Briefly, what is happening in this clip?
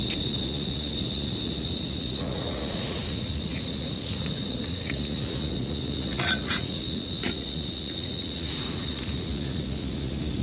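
Insects trilling steadily at a high pitch over a low rushing background.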